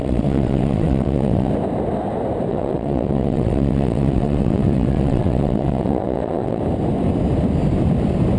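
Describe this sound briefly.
Wind from the flying speed of a hang glider in flight, buffeting the mounted camera's microphone.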